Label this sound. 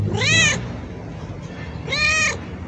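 cat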